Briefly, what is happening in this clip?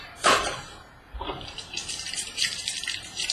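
Trading cards handled by hand: a few sharp taps and clicks as cards are knocked and flipped.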